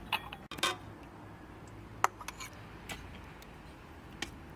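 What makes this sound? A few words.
pot and ladle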